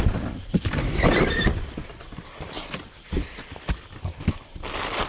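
A cardboard box thumps down onto a wooden surface, then rustles and knocks lightly as it is handled and opened. A steadier rustle of packaging follows near the end.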